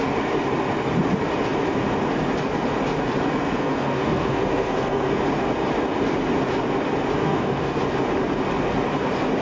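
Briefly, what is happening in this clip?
Tobu 5700-series electric train running at speed, heard from the front cab: a steady rumble of wheels on the rails with a hum from the running gear.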